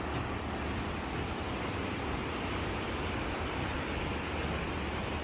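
Valley stream flowing over a rocky bed: a steady, even rush of water.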